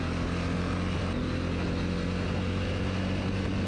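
ATV engine running at a steady speed while the quad is ridden across the ice, the pitch holding even throughout.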